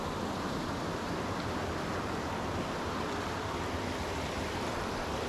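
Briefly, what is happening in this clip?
A fast river rushing over rocks in white-water rapids: a steady, unbroken rush of water.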